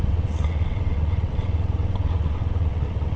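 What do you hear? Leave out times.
Motorcycle engine running steadily at cruising speed, with wind and road noise.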